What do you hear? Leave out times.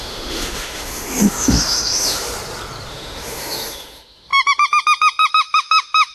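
A turkey hunter blows a handheld game call.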